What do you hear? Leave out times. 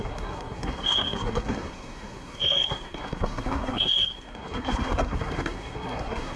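Mountain bike descending a dirt trail at race speed, heard from a rider-mounted camera: wind buffeting the microphone over the rattle and rumble of tyres and bike on rough ground.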